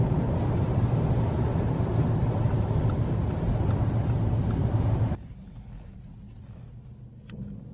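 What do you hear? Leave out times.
Audi S7 cabin at highway speed: a loud, steady drone of road and engine noise with a strong low hum.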